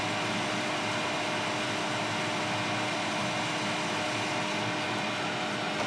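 Hot air rework station blowing a steady hiss of hot air with a faint steady hum under it, reflowing the solder under a small IC on a logic board.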